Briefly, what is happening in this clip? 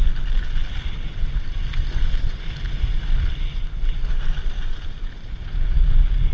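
Wind buffeting a moving action camera's microphone as a low rumble, over the steady hiss and scrape of skis sliding across packed, chopped-up snow.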